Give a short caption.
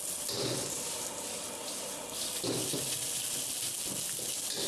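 Rice and vegetables sizzling in a hot wok while being stir-fried, with a metal wok ladle repeatedly scraping and knocking against the pan.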